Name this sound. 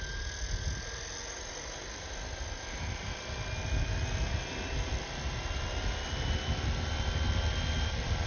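RC helicopter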